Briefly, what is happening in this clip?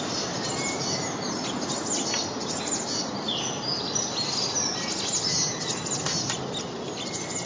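Small garden songbirds chirping and singing, with many short, high calls overlapping throughout, over a steady background hiss.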